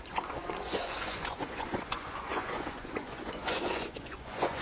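People eating: chewing, with scattered small clicks of chopsticks against porcelain bowls at irregular moments.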